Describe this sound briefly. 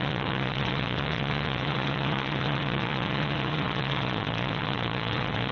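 Engine of the vehicle carrying the camera running steadily while driving over a sandy desert track, its low note under a constant rush of road and wind noise.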